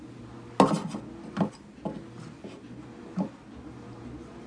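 Small figurines being set down on a wooden desk: about four sharp knocks and taps, the loudest about a second in.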